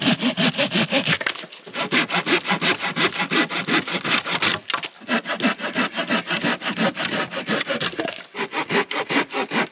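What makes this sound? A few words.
hand saw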